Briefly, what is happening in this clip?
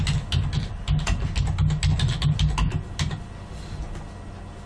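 Computer keyboard typing.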